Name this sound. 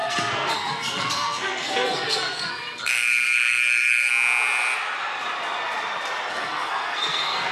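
buzzer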